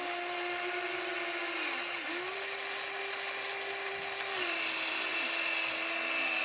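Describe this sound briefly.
Electric motors of a remote-control toy excavator whining as its boom, arm and bucket move, the pitch stepping up and dipping each time a motion starts or stops.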